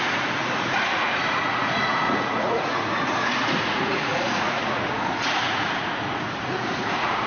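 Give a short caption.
Ice hockey rink sound during play: a steady noisy wash of skates and sticks on the ice.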